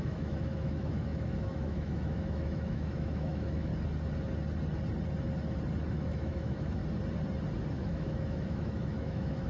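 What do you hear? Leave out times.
Jet airliner's turbofan engines and rushing air heard inside the passenger cabin during the climb after takeoff: a steady low rumble with a faint constant hum above it.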